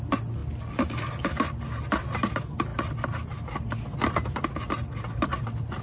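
Wax paper crinkling and rustling in irregular small clicks as a sheet of pre-cut pie pastry is peeled off it and laid into a small pie plate, with a low steady hum underneath.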